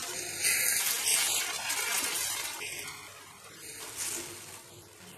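Hot fried masala paste sizzling in a non-stick pan after water has been poured in, with a spatula stirring it through. The hiss dies away over the last couple of seconds as the water cools the pan.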